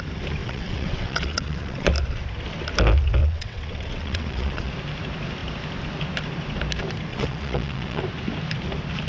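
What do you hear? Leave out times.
Bicycle riding down a dirt trail: tyres rolling over the ground with frequent sharp clicks and knocks as the bike rattles over bumps, and wind buffeting the microphone in a steady low rumble.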